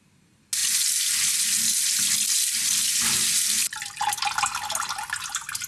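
Kitchen tap running hard into a stainless steel sink, starting suddenly about half a second in. Just after the halfway point the steady rush turns into uneven splashing and trickling as water streams from a colander of broccoli into a steel bowl.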